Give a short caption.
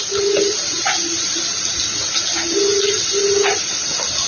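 Sliced onions frying in hot oil in an aluminium pot, a steady sizzle, with scattered light clicks and scrapes of a metal spoon stirring against the pot.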